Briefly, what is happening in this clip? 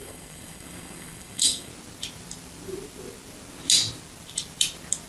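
Small blade scoring thin grooves into a bar of soap.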